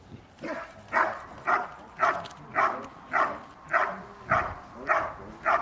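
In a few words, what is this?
dog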